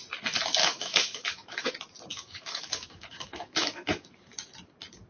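Plastic trading-card pack wrapper being torn open and crinkled by hand: a quick run of crackles and rips, dense at first and thinning to a few separate cracks toward the end.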